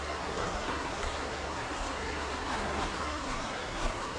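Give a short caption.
Steady sound of flowing water, with scattered sharp clicks.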